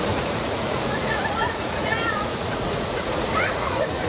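Steady rush of river water pouring over a rock ledge, with brief faint voices over it.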